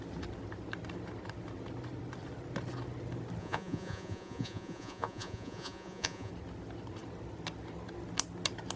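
Thick apricot face-mask slime being stirred and folded with a silicone spatula in a glass bowl: scattered sticky clicks and pops at irregular intervals, with a quick run of several near the end.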